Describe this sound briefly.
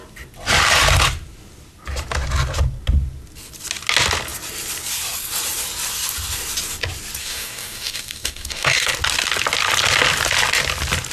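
Moulded blocks of reformed gym chalk crushed and crumbled in the hands: irregular dry crunching and crackling as the blocks break into powder.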